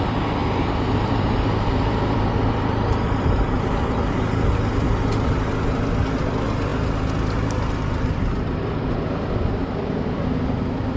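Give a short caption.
A motor vehicle's engine running steadily.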